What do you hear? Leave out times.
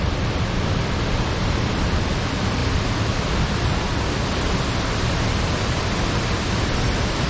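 Steady rushing of Athirappilly Falls, water pouring over the rock face into the pool below.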